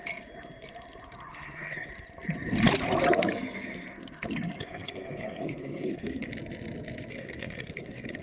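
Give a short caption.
Underwater bubbling and gurgling picked up through a camera housing, with irregular louder swells of rushing noise and handling knocks as the spearfisher works the spear and gear.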